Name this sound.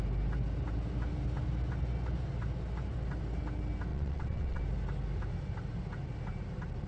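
truck engine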